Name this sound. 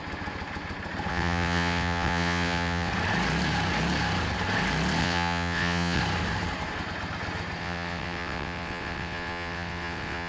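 motorcycle engine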